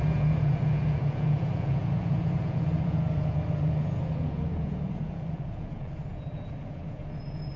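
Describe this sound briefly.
Scania L94UB bus engine, a 9-litre five-cylinder diesel, heard from on board as the bus drives.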